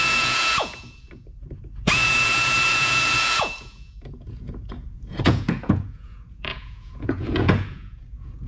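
Air ratchet running in two bursts, a steady whine with hiss, spinning the nut off a leaf spring pack's center pin. A few short metal clanks follow as the parts are handled.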